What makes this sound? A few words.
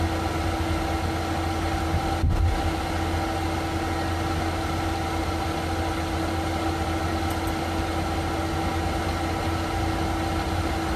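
machine hum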